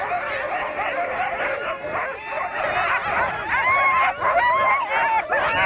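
A pack of harnessed huskies barking and yelping all at once in a dense, unbroken chorus that grows louder about three seconds in. It is the excited clamour that sled dogs make while they wait to be let run.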